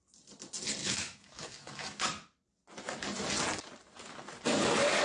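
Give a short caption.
Peel ply being ripped off cured fiberglass by hand: a series of tearing pulls with the rustle of the loose fabric between them.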